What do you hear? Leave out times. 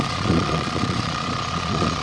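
Captain mini tractor engine running steadily.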